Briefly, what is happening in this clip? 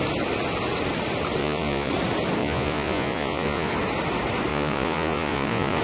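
A small stream in flood after heavy rain, its swollen brown water rushing steadily past and under a bridge.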